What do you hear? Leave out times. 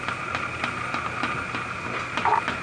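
Knife cutting through the baklava, its blade tapping the baking tray in a run of sharp clicks over a steady hum.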